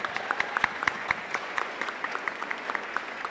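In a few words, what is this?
applause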